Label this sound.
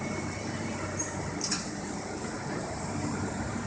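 excavator engine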